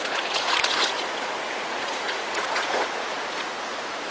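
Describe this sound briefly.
Shallow stream water running steadily, with a German Shorthaired Pointer puppy's paws splashing in it now and then.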